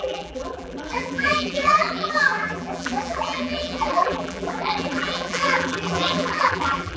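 Several children's voices talking and calling out over one another, high-pitched and without clear words.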